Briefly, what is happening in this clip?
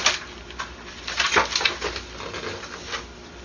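Pages of a large picture book being handled and turned: a few soft paper rustles and flaps scattered through, over a faint steady hum.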